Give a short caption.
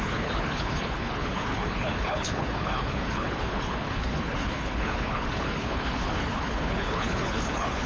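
City street ambience.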